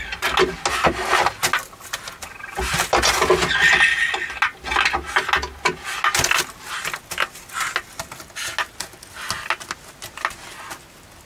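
Barn owl's talons scratching and scrabbling on the wooden nest box as it climbs in through the entrance hole and drops onto the wood-chip floor: a string of irregular clicks and scrapes.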